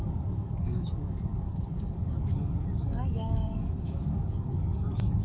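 Steady low rumble of a moving car heard from inside the cabin: road and engine noise. A short voice sounds about three seconds in.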